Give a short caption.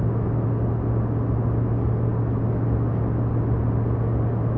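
Steady cabin noise of a Canadair CRJ200 regional jet with its two rear-mounted turbofans running: an unchanging low drone over an even rush of air.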